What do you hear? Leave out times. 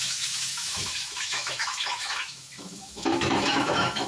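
Water running, likely from a kitchen tap.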